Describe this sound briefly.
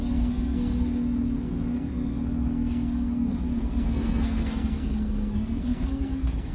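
Single-decker bus engine and drivetrain heard from inside the passenger cabin while the bus is under way.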